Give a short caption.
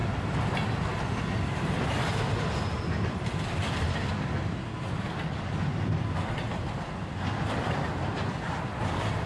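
Norfolk Southern freight train's diesel locomotive horn sounding two long blasts.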